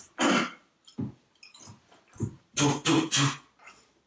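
A man making vocal mouth noises in imitation of police-radio crackle: short hissing, crackling bursts, the loudest about half a second in, then three quick voiced bursts about two and a half seconds in.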